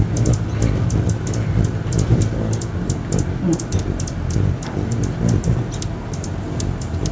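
Hummingbirds giving sharp chip calls while they feed, heard as a rapid, irregular run of high ticks, several a second, over a low rumble.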